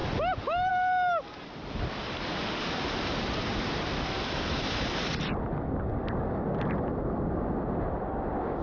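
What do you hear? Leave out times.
Rushing river water and wind buffeting the microphone from a kayak on a fast, muddy river.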